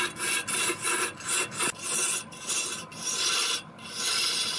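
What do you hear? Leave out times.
A rag pressed by hand against a large log spinning on a wood lathe, making a rough rasping rub.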